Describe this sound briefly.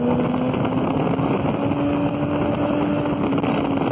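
Wind buffeting the microphone and running noise from a moving vehicle.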